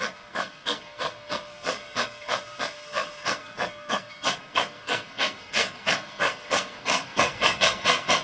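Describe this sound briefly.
Narrow-gauge K-37 Mikado steam locomotive No. 497 starting its train from a stand.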